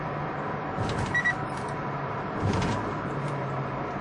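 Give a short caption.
Steady hum of a car's cabin while driving.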